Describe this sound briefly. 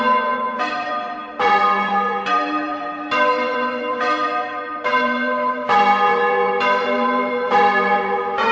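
Church bells rung in the Bolognese manner, several bells of different pitch striking one after another in a steady run of strokes, each left ringing under the next.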